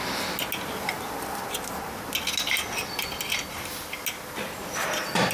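Light metallic clinks and ticks at irregular intervals, with a couple of faint brief ringing notes: a ring spanner working the screw of a Jubilee clip on a brass oil pickup extension tube.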